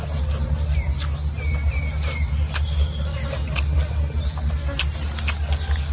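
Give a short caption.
Chewing and small clicks of food being handled and dipped in a sauce bowl, over a steady low rumble and a continuous high-pitched insect drone.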